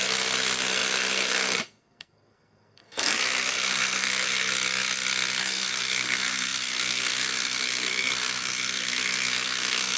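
Ridgid R8721 right-angle cordless impact wrench hammering a 5-inch power lag screw into a log: it runs for about two seconds, stops for about a second, then hammers steadily again for the rest of the time. The lag is going in slowly, the tool struggling to drive it.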